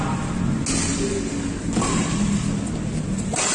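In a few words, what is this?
badminton racket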